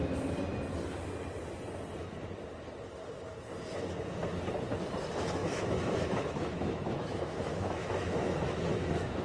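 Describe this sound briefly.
Amtrak passenger train led by a GE P42DC diesel locomotive approaching and passing close by, growing steadily louder.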